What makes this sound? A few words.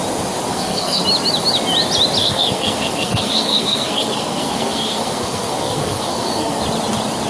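bird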